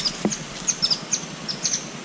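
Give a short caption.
A colony of weaver birds chirping: many short, high calls, scattered and overlapping through the whole stretch.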